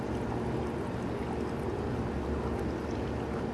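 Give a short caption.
Tea pouring from a porcelain teapot into a tea bowl in one long, unbroken stream, a steady splashing with a heavy low rumble underneath.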